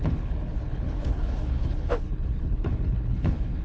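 Steady low rumble of a running car heard from inside the cabin, with a few faint short gulps as a man drinks from a plastic bottle.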